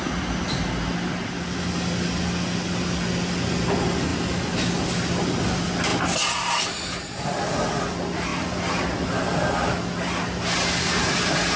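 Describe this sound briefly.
Mazak VCS-530C CNC vertical mill running under power, with a steady low hum and several bursts of hissing.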